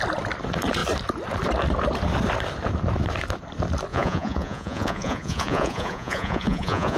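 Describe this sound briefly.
Kayak paddling: the paddle blades dipping and splashing in irregular strokes, with water sloshing against the kayak.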